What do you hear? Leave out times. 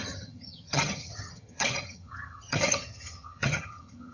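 Pickaxe striking into soil, breaking up ground by hand for planting.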